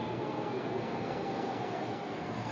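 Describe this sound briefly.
Keihan 13000-series electric train pulling into an underground station platform, its wheel and motor noise steady and loud as the cars pass close by.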